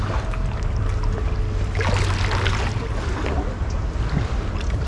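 Steady low rumble of a boat engine, with a short rush of noise about two seconds in.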